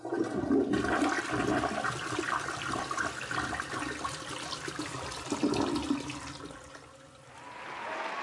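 Toilet flushing: a few faint clicks, then loud rushing, gurgling water for about seven seconds that dies away. Applause rises near the end.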